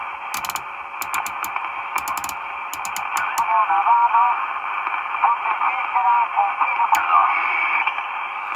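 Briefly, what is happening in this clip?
Marko CB-747 CB radio's speaker playing faint, garbled voices from distant stations buried in steady hiss, the sound thin and narrow.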